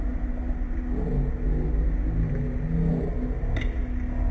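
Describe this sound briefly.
Restaurant background noise.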